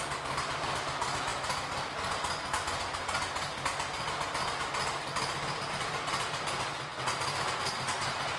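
2005 Harley-Davidson Electra Glide's Twin Cam 88 V-twin engine idling steadily.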